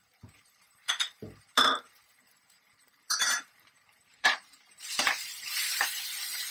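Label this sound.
frying pan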